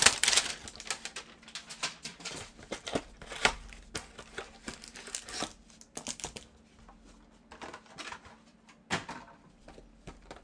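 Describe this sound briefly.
Cardboard hanger boxes of trading cards and their wrapping being torn and pulled open by hand: scraping, tearing and crinkling.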